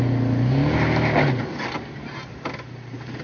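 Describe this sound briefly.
Toyota FJ Cruiser's V6 engine revving up and down under load as it climbs a rocky trail.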